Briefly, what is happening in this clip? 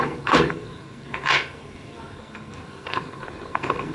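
Scattered clicks, taps and plastic knocks as a screwdriver works on a washing machine's control board and the board is pried out of its plastic console housing.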